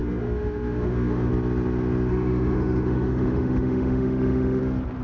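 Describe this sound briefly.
Bajaj Pulsar RS 200's single-cylinder engine through its stock exhaust, first falling in pitch as the bike slows off the throttle.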